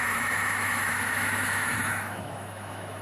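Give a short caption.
Electrolux EWF10741 front-loading washing machine filling through its detergent drawer.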